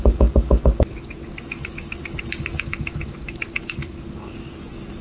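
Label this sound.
ballpoint pen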